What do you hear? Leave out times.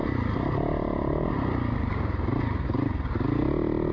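Enduro dirt bike engine being ridden hard.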